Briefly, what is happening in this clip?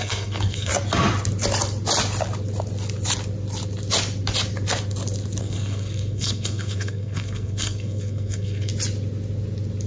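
Slime and clay squeezed, folded and stretched by hand, giving irregular sharp sticky clicks and pops.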